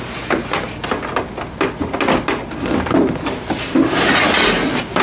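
Handling noise: a power cord's plug pushed into the back of a small plastic laser printer, the cable rustling, and the printer's plastic casing knocking and sliding on the table as it is gripped and turned. Scattered soft clicks and knocks with rustling between them.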